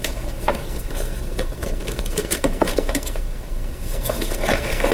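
Hands handling and opening a cardboard action-figure box: scattered faint taps, clicks and light scrapes of the cardboard, with a few sharper knocks near the end.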